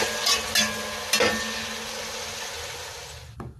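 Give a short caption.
Sliced onions and sweet peppers sizzling as they fry in a metal pot.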